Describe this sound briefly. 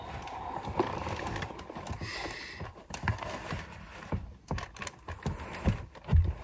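A person shifting about inside a car: bedding rustling, with scattered knocks and bumps against the seats and door.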